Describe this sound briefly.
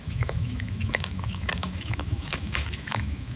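A cat chewing and biting into raw pangasius fish.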